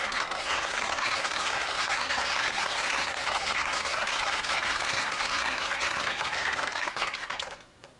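Audience applauding, loud and steady, dying away about seven and a half seconds in.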